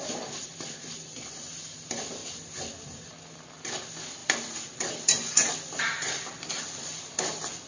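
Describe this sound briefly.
Wooden spatula stirring and scraping semolina roasting in ghee around a metal kadhai, with irregular scrapes and knocks against the pan.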